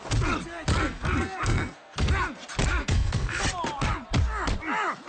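A rapid flurry of heavy bare-knuckle punches from a film fight scene: about a dozen hard thuds, a few tenths of a second apart, mixed with short grunts from the fighters.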